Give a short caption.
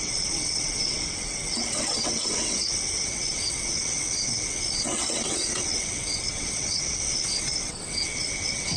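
Insects chirring steadily with a fast pulsing trill, with about six short clinks and knocks of a metal ladle against a metal pot and a ceramic bowl as soup is ladled out.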